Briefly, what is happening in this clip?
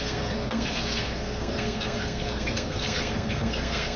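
Kitchen tap running steadily while cut potato pieces are rinsed.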